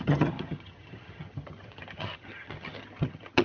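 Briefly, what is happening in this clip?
A cardboard shipping box being opened by hand: packing tape and plastic wrap torn and crinkled, cardboard flaps scraped and knocked, with many sharp clicks.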